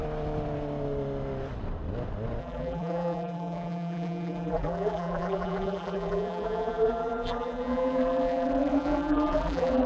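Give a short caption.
Kawasaki ZX-25R's 250 cc inline-four heard from the saddle through a Yakuza R7 aftermarket exhaust, its high-pitched note rising and falling with the throttle on a road ride.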